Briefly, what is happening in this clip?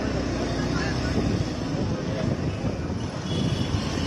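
Road traffic running steadily.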